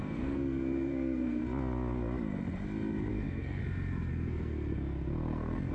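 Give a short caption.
A 250 motocross bike's engine under throttle as it is ridden.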